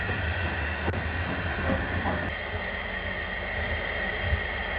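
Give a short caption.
OO gauge model locomotive running on the layout: a steady electric motor whir and wheel rumble on the track, under a constant hiss and hum, with a few faint clicks.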